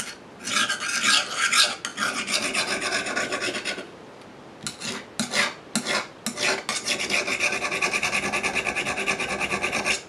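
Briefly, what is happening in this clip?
Rapid back-and-forth scraping of a small hand-held abrasive stick on the flat steel blade of a worn, saw-backed knife, polishing the blade by hand.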